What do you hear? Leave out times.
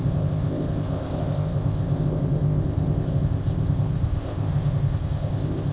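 Rigid inflatable boat's motor running steadily at cruising speed with a constant low hum, water rushing and hissing along the hull beneath it.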